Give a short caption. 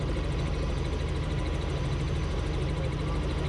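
Light helicopter in cruising flight, its engine and rotor noise heard from inside the cabin as a loud, steady, low drone.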